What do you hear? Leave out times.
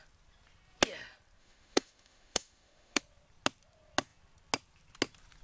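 A blade chopping repeatedly into a sprouted palmyra palm seed to cut it open.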